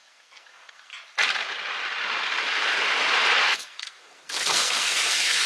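Ski jumper's skis running down the inrun track of a small summer ski jump: a sudden start, then a rushing hiss that grows louder for about two seconds and cuts off sharply at takeoff. About a second later the skis land suddenly on the plastic-matted landing slope and slide out in a second loud rush.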